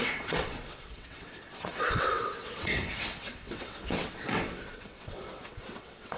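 Knocks, scrapes and fumbling on a hand-held phone as people clamber through a cramped cave, with breathing and sniffing between the knocks. The sharpest knocks come about three seconds in and about four and a half seconds in.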